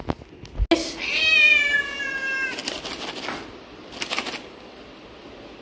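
A cat meowing once, a long meow of almost two seconds that falls slightly in pitch, asking for a treat. It is followed by two short bursts of crinkling from a plastic cat-treat pouch being handled.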